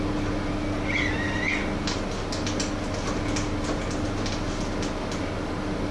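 Steady low kitchen hum and hiss, with a brief high squeak about a second in, then a run of light clicks and taps of food preparation at a wooden counter.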